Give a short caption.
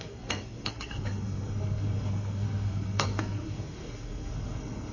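A metal ladle clinking against a stainless steel pot of boiling broth.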